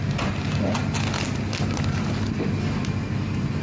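A plastic packet and dry rice-paper wrapper sheets crinkling as they are handled, with about four short crackles in the first two seconds, over a steady low hum.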